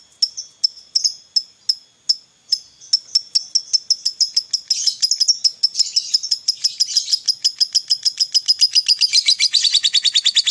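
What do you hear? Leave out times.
Lovebird calling.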